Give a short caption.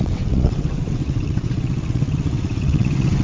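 A motor vehicle's engine running steadily while driving.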